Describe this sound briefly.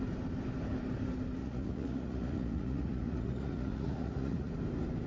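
Steady engine drone and tyre rumble heard from inside the cabin of a vehicle driving along a highway at road speed.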